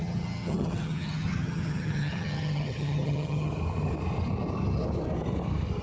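Motorcycles riding past one after another at low speed, their engines running in a steady low note.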